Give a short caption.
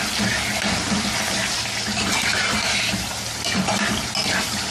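Chicken pieces sizzling in freshly added hot ghee in a wok as a spatula stirs and scrapes them around. Several sharp knocks of the spatula against the pan.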